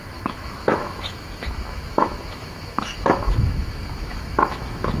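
Tennis rally on a hard court: sharp pocks of the ball struck by rackets and bouncing, about one every second or so, the nearer player's strikes loudest. A low rumble builds in the second half.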